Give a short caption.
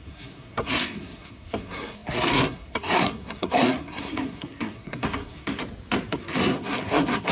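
Wooden strips being handled and laid on plywood formwork: irregular knocks, taps and scraping rubs of wood on wood.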